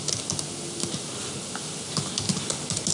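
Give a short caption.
Typing on a computer keyboard.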